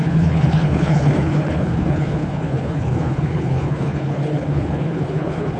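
A pack of Ministox race cars running hard around the track together, a dense drone of several small engines. It is loudest in the first couple of seconds as they pass, then eases a little.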